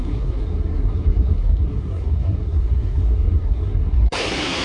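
Low, steady rumble of a vehicle's engine and road noise heard from inside the cabin. About four seconds in, it cuts off abruptly to the steady rush of a waterfall.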